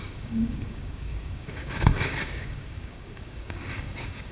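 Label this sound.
cross stitching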